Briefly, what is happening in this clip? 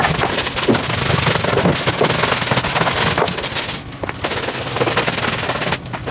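Brush and mitt scrubbing a soapy, mud-caked off-road tyre and wheel well, a rough rapid rasping in long stretches.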